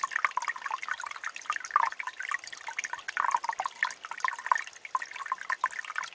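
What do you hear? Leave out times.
A thin stream of water trickling over rock into a pool: a steady, light burbling made up of many small drips and splashes, with no deep rush.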